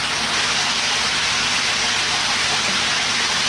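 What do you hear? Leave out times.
Steady, even hiss of splashing water.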